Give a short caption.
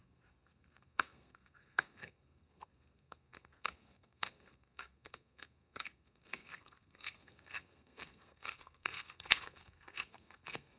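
Glossy slime being peeled out of a plastic tray and stretched by hand, with sticky crackling pops and snaps.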